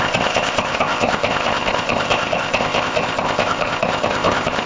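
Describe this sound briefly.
A 1952 Lister A hopper-cooled single-cylinder stationary engine running steadily, with an even, regular beat.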